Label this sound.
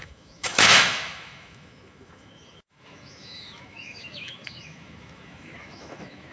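firecracker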